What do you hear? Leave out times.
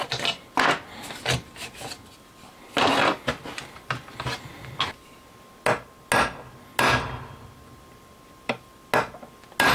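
Irregular sharp clicks and clacks of tools and of the plastic and metal parts of an AR-15 upper on a workbench as it is stripped and its handguard pulled off.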